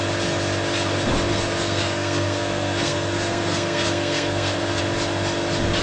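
Damp wet wipe rubbed back and forth over a sheet of cardstock, a run of faint quick scuffing strokes at about three a second through the middle, over a steady low electrical hum. The rubbing lifts the ink tone off the resist image so the inscription shows more clearly.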